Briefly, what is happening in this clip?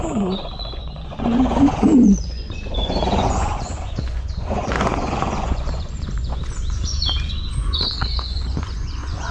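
Small birds chirping and calling over steady outdoor background noise, with a few knocks and rustles.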